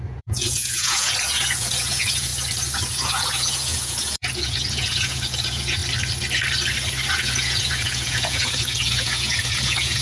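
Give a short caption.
Whole fish deep-frying in a pan of hot oil.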